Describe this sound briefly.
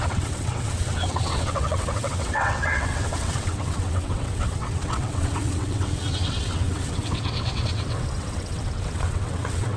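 Labrador retrievers panting faintly as they move through tall grass, with four short animal calls spread through the stretch.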